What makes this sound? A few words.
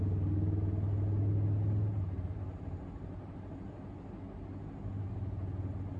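vehicle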